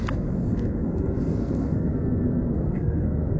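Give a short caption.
Steady low wind and water noise out on open water, with a few faint ticks.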